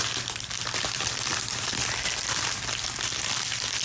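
Small clear plastic zip bags of diamond-painting drills crinkling and rustling as a strip of them is handled and turned, with irregular small crackles.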